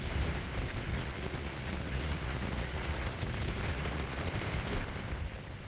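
Wind rushing over the microphone with road noise while riding a Honda Dio 49 cc two-stroke scooter at speed, a steady hiss with a low rumble underneath. It eases off near the end.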